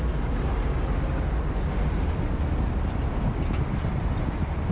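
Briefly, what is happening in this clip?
Fire truck engine running loudly and steadily while the aerial ladder is in use, with a few light clicks of metal on the ladder.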